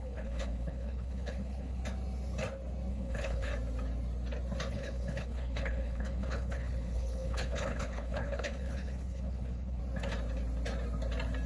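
Hitachi Zaxis 110 excavator's diesel engine running steadily, with scattered clicks and knocks, one sharper about two and a half seconds in, as the steel bucket scrapes and prods through soil.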